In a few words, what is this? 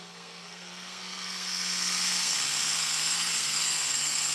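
tractor engine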